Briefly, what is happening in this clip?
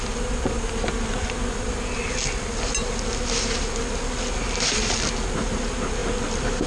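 Honeybee colony in an open hive humming steadily at one low pitch.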